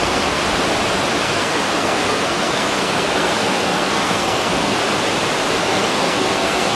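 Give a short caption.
Steady rushing of a shallow brook flowing over rocks.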